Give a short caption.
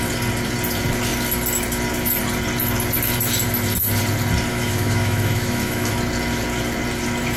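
Steady low hum and hiss of room noise, with a few faint taps and rustles scattered through it.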